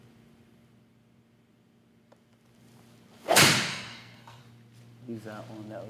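Golf iron swung and striking a ball off a hitting mat: a short rising swish, then one sharp strike about three seconds in that rings out for about a second. A low steady hum runs underneath.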